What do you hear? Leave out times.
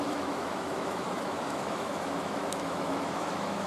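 Wind rushing over the microphone above a steady harbour background noise, with a faint low hum that fades in and out.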